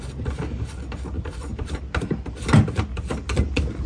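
A yellow twist-lock shore-power plug being handled and worked at a boat's power inlet: plastic rubbing and small clicks, with one sharp knock nearly three seconds in.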